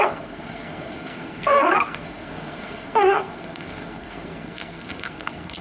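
Two-month-old chihuahua puppy whining in three short, high cries about a second and a half apart, followed by a few faint clicks near the end.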